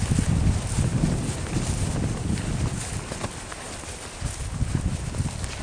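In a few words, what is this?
wind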